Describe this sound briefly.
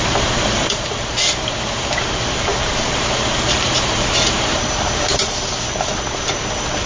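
A stainless stockpot of water boiling on a gas stove, a steady rushing, with scattered sharp clicks and taps as a ladle and wooden chopsticks knock against the pot while the chicken pieces are stirred.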